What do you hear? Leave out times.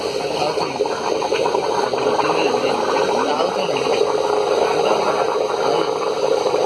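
Steam from a pressure cooker, let out through a hand valve and a steel nozzle into a steel mug of liquid, bubbling and hissing steadily as it heats the liquid.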